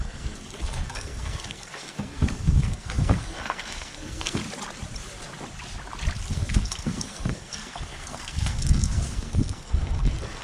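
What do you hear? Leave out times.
Canoe paddling on a river: paddle strokes and water splashing close by, with gusts of wind rumbling on the microphone as the loudest sound.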